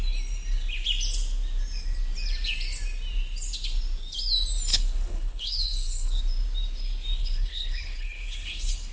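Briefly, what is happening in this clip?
Several small birds chirping and twittering, short high calls overlapping one another almost without pause, over a steady low hum.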